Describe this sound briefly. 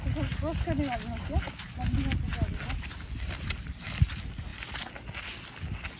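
Footsteps of several people in sandals through wet grass on a muddy path.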